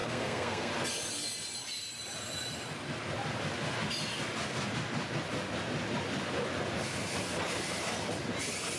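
Freight train coal hopper cars rolling past close by, steel wheels running steadily on the rails. A high-pitched wheel squeal sets in about a second in and lasts about two seconds, and squeal rises again near the end.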